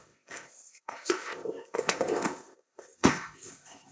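A stack of trading cards being handled on a table: two light taps, then rustling as the cards are slid and squared, and a sharp knock a little after three seconds as the stack is set down.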